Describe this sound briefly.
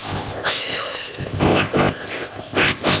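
A puppy pawing and digging at the bedding to make itself a bed: irregular rustling and scratching of sheets and blanket, in quick uneven strokes.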